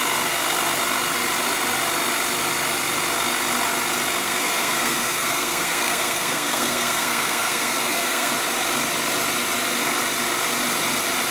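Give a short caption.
A shop vac and a drill press running together: a steady machine whine with several held tones over a rushing noise.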